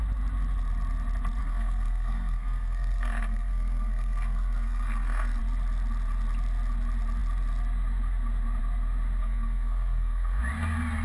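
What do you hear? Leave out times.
Kawasaki ZRX inline-four motorcycle engine running under way, its note dropping in steps as the bike slows.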